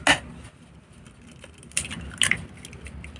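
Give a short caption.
Egg cracked against the rim of a mixing bowl.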